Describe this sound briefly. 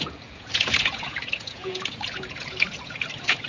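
Water lapping and trickling against the hull of a small outrigger boat, with faint scattered clicks and taps.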